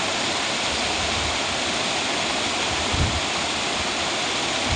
Sound effects > Natural elements and explosions
From a big stream in Hvalvik, Faroe Islands. Almost a water fall. Recorded with Samsung phone.
creek, running, stream, water